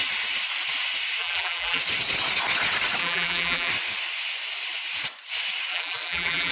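Compressed-air blow gun blasting air over the engine's coil boots and spark plug wells to clear out dirt: a loud, steady hiss that lets off for a moment about five seconds in, then resumes.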